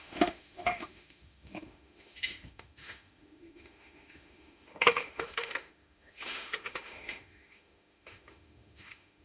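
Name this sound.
spoon stirring pot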